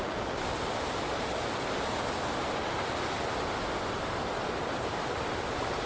Miklinovec ul., Koprivnica, Croatia - Koprivnica waterfall
Concrete man-made waterfalls. Recorded with Zoom H2n (XY, gain on 10, on a small tripod, handheld) from the northern bank.
Koprivničko-križevačka županija, Hrvatska, 21 March 2021, 10:44